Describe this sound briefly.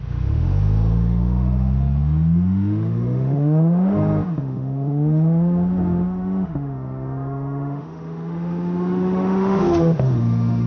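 Volkswagen Mk7 GTI's turbocharged 2.0-litre four-cylinder running through a COBB titanium cat-back exhaust.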